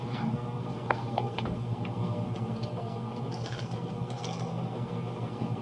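Chewing crispy fried chicken: scattered small crunches and wet mouth clicks, over a steady low hum.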